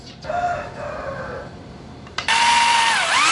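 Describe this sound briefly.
Corded electric drill drilling into wooden strips in several bursts, the motor whine rising in pitch as the trigger is squeezed and falling away as it is released, with short pauses between holes.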